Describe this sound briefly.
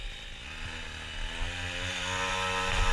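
Minimoto's small two-stroke engine heard from on board, revving up with rising pitch along the straights and dropping off sharply when the throttle closes for the corners, over and over.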